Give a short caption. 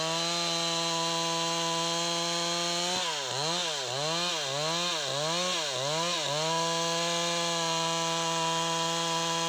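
Stihl MS382 two-stroke chainsaw ripping a gmelina (white teak) log lengthwise under load.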